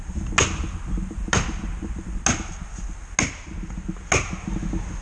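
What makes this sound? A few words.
felling wedge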